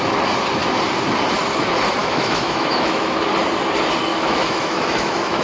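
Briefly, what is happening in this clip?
Machinery of a plywood core veneer peeling line running: a loud, steady mechanical noise from the line and its veneer conveyors and stacker.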